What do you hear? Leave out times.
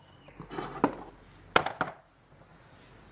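Facom tools and their plastic case being handled.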